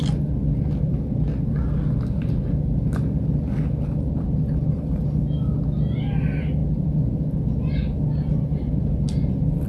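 Boiled cornstarch chunks chewed in the mouth, giving a few soft, scattered crunchy clicks over a steady low rumble. A faint, wavering high-pitched cry comes about five and a half to six and a half seconds in.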